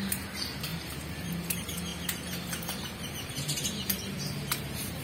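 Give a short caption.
Soft rustling and faint chirps from a duckling foraging among a plant's leaves, over a low steady hum.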